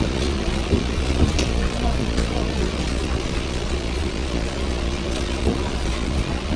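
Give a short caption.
Steady hum inside an airport jet bridge beside a parked airliner.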